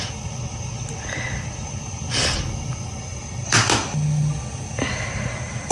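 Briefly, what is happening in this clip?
Eggs being cracked and separated by hand over ceramic bowls. Scattered sharp taps and cracks of eggshell.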